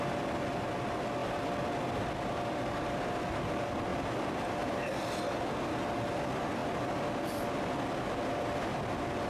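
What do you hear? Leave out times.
ED76 electric locomotive standing at the head of a freight train with its onboard equipment running: a steady drone with a thin, steady whine held over it.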